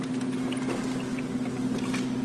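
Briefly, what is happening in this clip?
Scattered light rustles and taps of paper and card scenery being handled and set in place in a small puppet stage, over a steady low hum.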